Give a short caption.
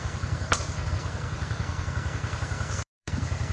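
Duck and vegetables sizzling in a metal wok over a wood fire, with a metal spatula scraping and clinking against the pan as they are stirred.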